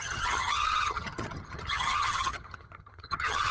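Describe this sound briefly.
Electric WLtoys RC buggy driving fast on wet gravel and dirt.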